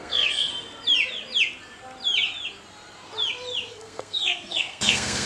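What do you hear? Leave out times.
Chicks peeping over and over with a hen clucking.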